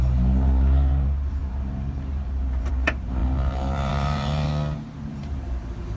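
GMC Yukon XL Denali's 6.2 L V8 idling with a steady low rumble. About two and a half seconds in comes a sharp click, then an electric motor whine that rises in pitch for about a second: the power liftgate starting to move.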